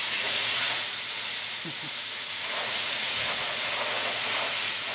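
MIG welder arc giving a steady hiss while a sheet-steel patch is welded into a car's body pillar. The hiss cuts off near the end.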